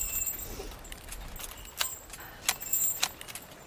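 Metal swing chains jangling, with a few sharp clicks between about two and three and a half seconds in.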